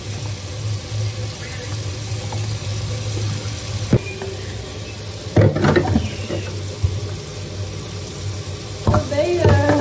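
Kitchen tap running steadily into a sink, with a few sharp knocks of things handled under the water about four seconds in, just under six seconds in, and near the end.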